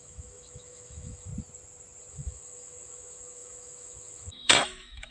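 A single sharp shot from a PCP air rifle about four and a half seconds in, over a steady high insect drone and low thumps of the rifle being held and moved.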